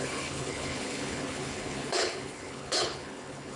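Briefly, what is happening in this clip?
Cooking in a pot: a faint sizzle while the food is stirred.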